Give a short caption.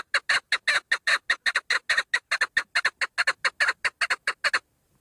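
Female chukar partridge calling in long runs of rapid, evenly repeated chattering notes.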